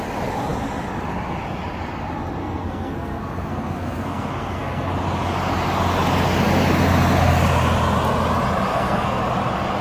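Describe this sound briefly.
Road traffic.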